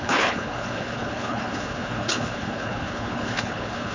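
A short, sharp metal scrape-clank from handling the rocket stove, about half a second in, then two faint clicks. A faint steady hum runs underneath.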